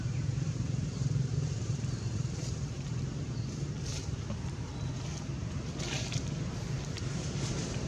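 Steady low outdoor rumble, with a couple of brief rustles about halfway through.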